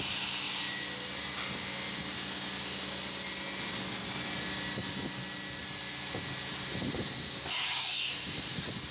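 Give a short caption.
CNC vertical machining centre running.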